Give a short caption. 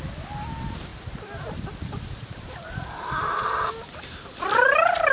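Young pullets clucking and calling, a few separate calls.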